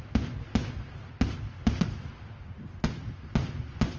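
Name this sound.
fireworks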